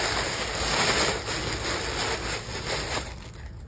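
Tissue paper rustling and crinkling as hands dig through it, dying away near the end.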